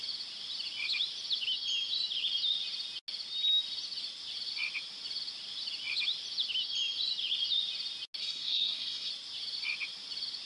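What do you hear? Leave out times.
Evening frog chorus ambience.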